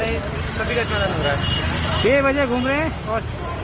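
A man talking, with pauses, over a steady low rumble.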